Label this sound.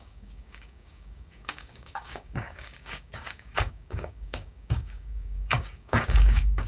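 slime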